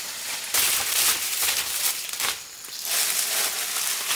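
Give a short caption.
Leaves being gathered and spread by hand over loose earth: irregular rustling and crackling of dry and fresh forest-floor leaves, with sharper crackles here and there.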